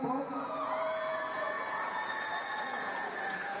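Crowd cheering, with several long held yells over the noise of the crowd.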